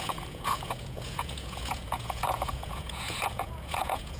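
Irregular sharp knocks and clicks, about a dozen over four seconds, the loudest pair near the end, over a low rumble.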